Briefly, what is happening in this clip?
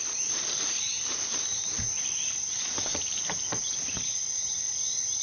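Steady high chirring of crickets.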